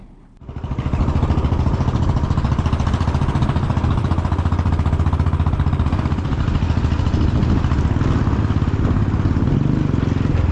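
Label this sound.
motorcycle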